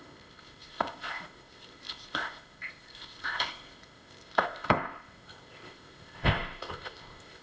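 Chef's knife slicing through a cooked chicken breast onto a wooden chopping board: a series of separate sharp knocks as the blade meets the board, with one heavier thump about two-thirds of the way through.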